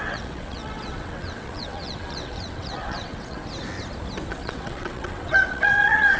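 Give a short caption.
Birds chirp and call over a steady low background noise.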